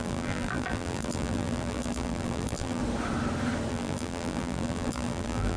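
Light, irregular clicks of a computer mouse and keyboard in use, about ten in all with pauses between them, over a faint steady hum.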